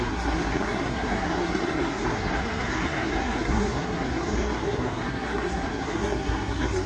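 Jet airliner engines running at low power, a steady noise with a faint hum, from a SriLankan Airlines widebody jet on the taxiway.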